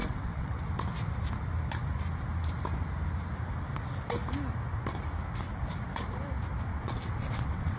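Tennis rally on a clay court: sharp pops of the ball off the rackets and fainter ball bounces, about one a second. The near player's racket strikes, roughly every two seconds, are the loudest. A low steady hum lies underneath.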